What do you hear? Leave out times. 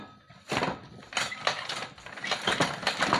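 Homemade hand-cranked sheet-metal rolling machine with chain-driven rollers being turned by hand.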